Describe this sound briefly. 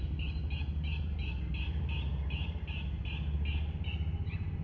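Swiftlet twittering.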